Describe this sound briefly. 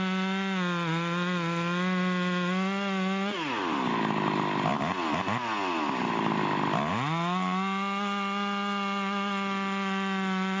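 Freshly rebuilt Husqvarna 372XP two-stroke chainsaw at full throttle, cutting rounds off a log. In the wood the engine holds a steady, pulled-down pitch.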